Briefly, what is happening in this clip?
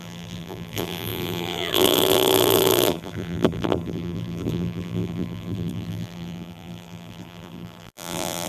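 Cordless drill running in short bursts while fixing twin-corrugated roof sheets.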